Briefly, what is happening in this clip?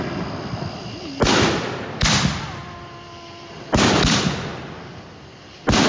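4-inch aerial canister shells fired in quick succession: about ten sharp reports.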